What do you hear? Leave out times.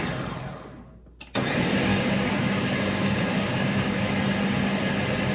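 A few clicks.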